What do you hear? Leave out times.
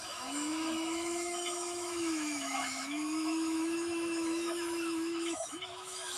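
Huina 1593 RC excavator's electric motors whining as the boom and bucket dig.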